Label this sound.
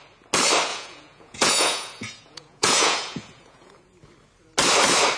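pistol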